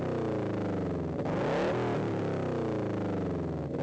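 2005 Subaru Impreza WRX's turbocharged flat-four engine blipped through an Afterburner Vortex centre section and silencer. The revs are dying away at the start, climb sharply about one and a half seconds in, then sink slowly for a couple of seconds before climbing again near the end.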